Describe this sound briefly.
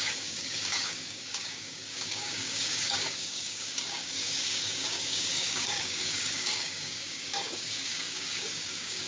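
Chunks of adobo meat sizzling as they fry in a nonstick pan, the steady sizzle broken now and then by the clink and scrape of a metal spoon and fork stirring against the pan. This is the browning stage, before any liquid goes in.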